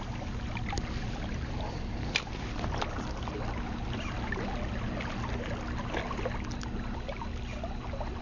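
Steady low motor hum with a few faint scattered clicks and taps.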